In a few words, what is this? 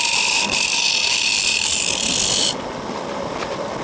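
wood lathe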